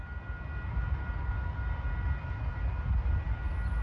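Low rumble of a distant approaching train, slowly growing louder, with faint steady tones above it.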